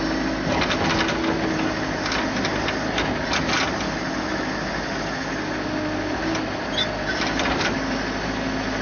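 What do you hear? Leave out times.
Mini excavator's diesel engine running steadily, heard from the cab, with a hydraulic whine that comes and goes as the arm and bucket dig and dump soil. There are a few brief knocks as the bucket works.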